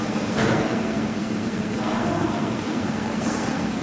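Steady low hum of a hydraulic elevator's machinery, with a single knock about half a second in.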